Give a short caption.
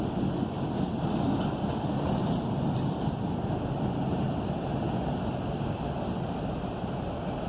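Freight train's boxcars rolling past at a distance, a steady rumble of wheels on rail.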